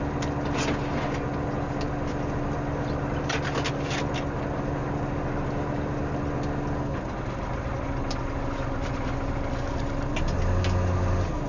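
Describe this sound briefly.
Fishing boat's engine and hydraulic longline hauler running steadily as halibut gear is hauled.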